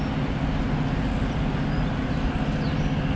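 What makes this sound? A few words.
crossing bell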